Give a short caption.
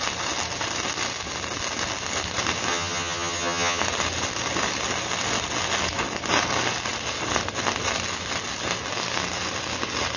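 Stick-welding arc crackling steadily as a bead is laid on a cast iron engine block.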